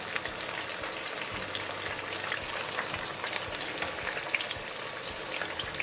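Flour-coated chicken pieces deep-frying in hot sunflower oil: a steady sizzle dotted with many small pops and crackles.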